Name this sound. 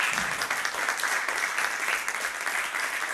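applause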